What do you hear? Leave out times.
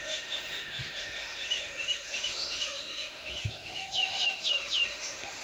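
Many birds chirping and calling together in a morning chorus.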